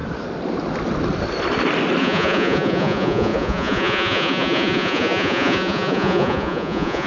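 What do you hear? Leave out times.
Sea waves surging and washing against rocky shore, with wind buffeting the microphone.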